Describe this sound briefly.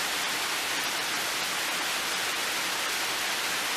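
Heavy rain pouring down steadily.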